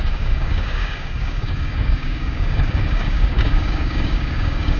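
Motorcycle engine running steadily as the bike rides along the road, with wind rushing over the microphone.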